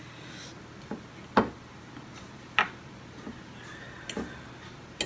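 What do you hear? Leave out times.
A metal fork clicking against a plate while cutting fish.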